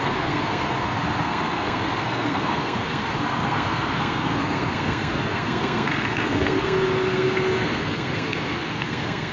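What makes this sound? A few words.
road traffic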